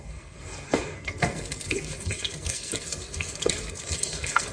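Port wine poured from a glass bottle into a large pot of chopped fruit, with the liquid splashing and the bottle glugging in short, irregular pulses.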